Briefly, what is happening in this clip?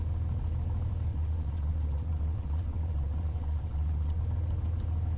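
Cessna 182T's six-cylinder Lycoming IO-540 engine running at low taxi power, a steady low drone with no change in pitch.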